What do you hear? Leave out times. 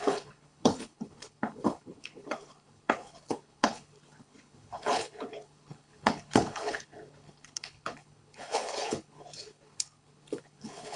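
A big metal pot of thick leafy afang soup being stirred with a long spatula.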